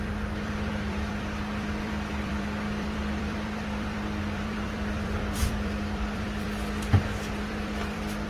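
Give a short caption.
A steady hum with a constant low tone.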